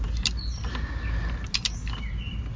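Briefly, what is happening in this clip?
A torque wrench ratcheting on a throttle-body bolt as it is tightened.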